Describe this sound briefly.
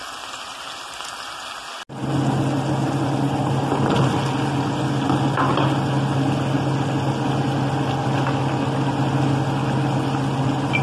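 Chicken stew simmering in a pot on the stove, a steady bubbling over a constant low hum, with a few sharp clinks against the pot.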